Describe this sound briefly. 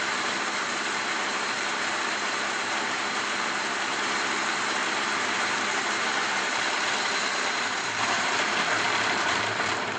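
A homemade alternator test bench running steadily: a 3000 rpm motor spins a repaired Renault alternator through a V-belt, and the alternator is charging at about 14 volts.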